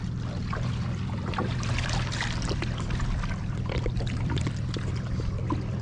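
Water splashing and trickling around a small bamboo-outrigger boat as it is pushed off from the shore, with scattered small knocks over a steady low rumble.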